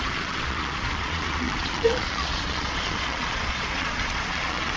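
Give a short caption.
Steady hiss of running water.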